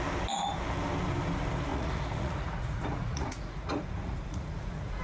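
A metal spoon stirs diced bottle gourd in a pan of curry just after water has been added, over a low steady hum. The spoon clinks against the pan about half a second in, then taps lightly a few times while stirring.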